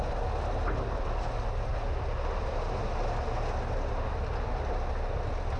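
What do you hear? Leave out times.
A heavy-duty tow truck on the road towing a semi tractor: a steady low rumble of engine, tyres and wind on the microphone.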